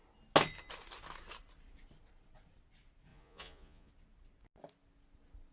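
A sharp metallic clink with a brief ring, like a small steel nail tool knocking down, followed by about a second of crinkling as the acetone-soaked aluminium foil wrap and cotton ball are pulled off a fingernail. A second, shorter crinkle comes past the middle, and a light tap near the end.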